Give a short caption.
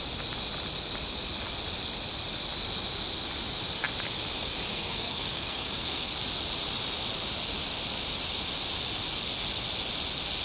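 Northern Pacific rattlesnake rattling its tail in a steady, unbroken high buzz, the warning of a coiled, defensive snake.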